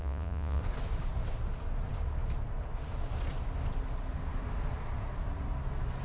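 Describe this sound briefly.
A car driving along a city street: a steady low rumble of engine and tyres on the road, with a hiss of road noise above it.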